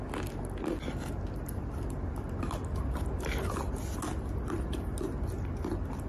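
Lumps of chalk being chewed and bitten in the mouth: irregular crisp crunches and crackles, the sharpest about half a second in and just past the middle.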